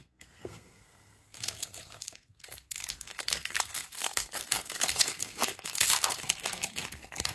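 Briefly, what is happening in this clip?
Foil wrapper of a Pokémon trading-card booster pack crinkling and being torn open by hand.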